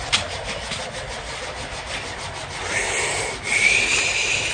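Eucalyptus leaves and twigs rustling and rubbing against the phone as it is carried in among the saplings. A thin, steady high tone sounds for about a second near the end.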